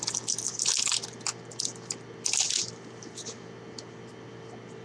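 A 2011 Topps Gridiron Legends football card pack's wrapper being torn open and crinkled by hand, in sharp crinkling bursts through the first second and again near the middle, then only a few faint ticks.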